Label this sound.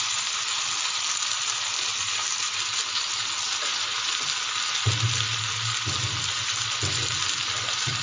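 frying vegetables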